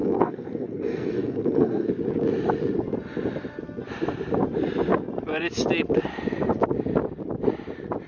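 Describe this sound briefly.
Wind buffeting the camera microphone, a steady rumble through the whole stretch.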